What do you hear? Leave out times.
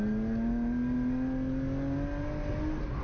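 BMW E36 drifting.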